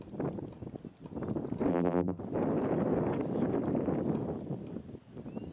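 Wind buffeting the camera microphone: a rushing noise that comes up loud about one and a half seconds in and drops away shortly before the end.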